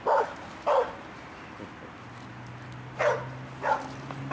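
A dog barking five short, sharp barks at uneven gaps. A low steady hum comes in about halfway through.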